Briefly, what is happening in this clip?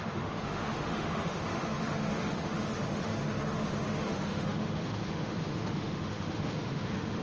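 Motorstar 6.5 HP single-cylinder four-stroke gasoline engine running steadily, belt-driving the turning drum of a one-bag cement mixer.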